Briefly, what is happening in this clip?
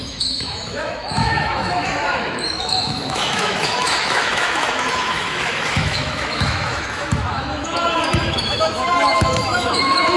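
Basketball game in an echoing sports hall: the ball bouncing as it is dribbled on the wooden floor, mixed with indistinct shouts and voices from players and spectators.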